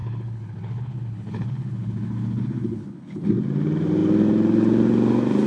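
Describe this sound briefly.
Pickup truck's V8 engine running at a steady note.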